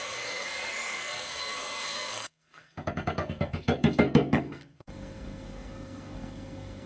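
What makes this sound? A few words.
vacuum cleaner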